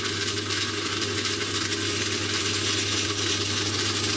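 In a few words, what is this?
drill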